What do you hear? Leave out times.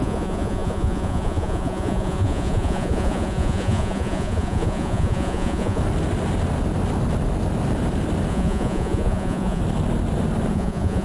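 Motorcycle riding at speed: a steady rush of wind on the microphone mixed with the engine and road noise.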